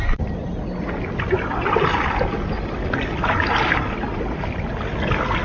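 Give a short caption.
Kayak paddle strokes in calm river water.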